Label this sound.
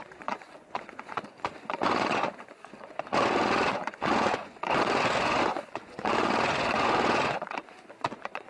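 airsoft gun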